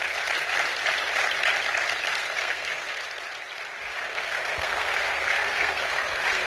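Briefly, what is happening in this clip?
Audience applauding steadily.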